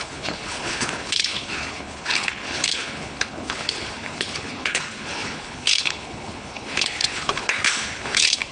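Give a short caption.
Socket ratchet clicking in short irregular runs as the bolts around the Nissan Murano's CVT oil pan are loosened one after another.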